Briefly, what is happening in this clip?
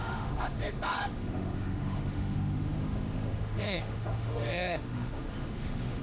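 Voices of people talking, not clear enough to be transcribed, over the steady engine noise of passing road traffic.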